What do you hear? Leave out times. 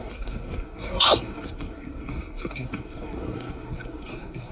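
A horse moving loose on a sand arena, its hooves beating irregularly on the sand.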